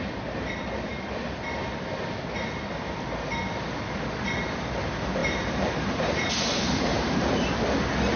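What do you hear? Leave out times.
Diesel freight locomotives approaching and passing.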